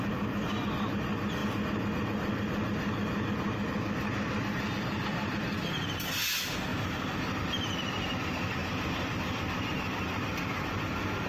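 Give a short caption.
Broad-gauge diesel locomotive engine running steadily at idle with a low hum, as the loco is readied for coupling to the coaches.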